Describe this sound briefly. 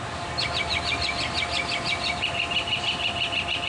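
A songbird singing rapid trilled phrases, each a fast run of repeated chirps that steps to a new pitch, over a steady low hum and outdoor background noise.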